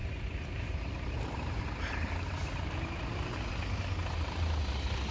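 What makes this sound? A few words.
truck engine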